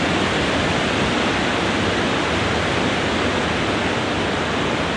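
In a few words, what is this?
wind in trees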